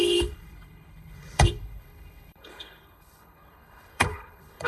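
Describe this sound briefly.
Car horns of several Japanese cars, among them Honda and Toyota, honked one car after another.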